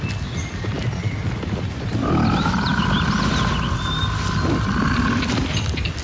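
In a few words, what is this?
bison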